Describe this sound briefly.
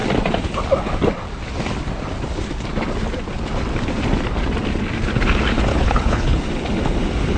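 Mountain bike being ridden over a dirt trail: wind buffeting the microphone and tyres rolling on the ground, with scattered clicks and rattles from the bike.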